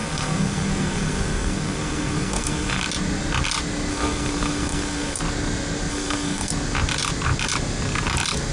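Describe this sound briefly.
Computer mouse clicks, scattered sharp clicks, some in quick little runs, over a steady faint electrical hum and room noise.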